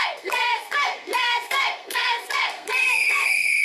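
High young girls' voices chanting in a quick, even rhythm, about two and a half syllables a second. Near the end it turns into one long held high note that cuts off suddenly.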